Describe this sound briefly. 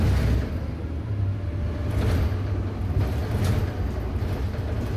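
VDL Citea CLF 120 city bus under way, heard from inside the passenger cabin: a loud, steady, low engine drone with a few short knocks and rattles through the body.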